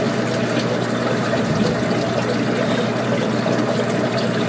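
Steady trickle of running water in an aquaponics system, with a faint low hum underneath.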